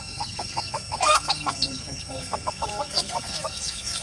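A mother hen clucking in quick, short notes while her chicks peep in high, falling chirps, with one louder, harsher cluck about a second in.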